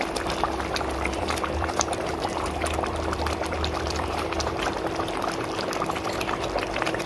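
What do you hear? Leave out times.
Thick curry simmering in a pan, its bubbles popping in a steady crackle, over a faint steady hum.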